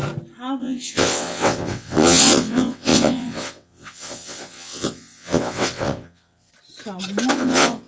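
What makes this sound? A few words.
dishes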